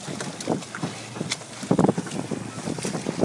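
Wind buffeting the microphone out at sea, in irregular gusts, over the wash and splash of choppy water.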